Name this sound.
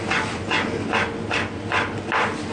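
knife chopping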